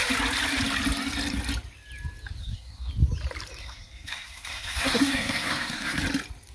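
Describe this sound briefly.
Water scooped from a shallow pool with a dipper and poured into a clay pot. There are three longer pours.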